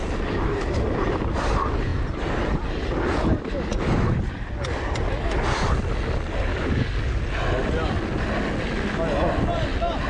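Wind rushing over the microphone and tyre noise from a downhill mountain bike running fast on a dirt trail, with scattered knocks and clatter as the bike goes over bumps.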